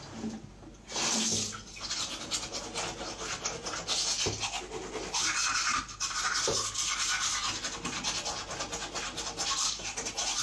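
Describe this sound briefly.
Teeth being brushed with a toothbrush.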